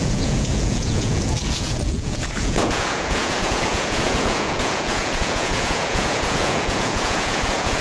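A string of red paper firecrackers (a cracker garland) goes off about three seconds in: a rapid, unbroken run of small bangs that keeps going.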